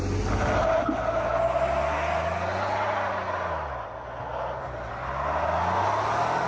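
Pickup truck doing a burnout: the rear tire spins and squeals on asphalt while the engine revs up and eases off twice.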